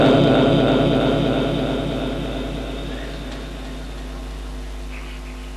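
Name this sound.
reciter's voice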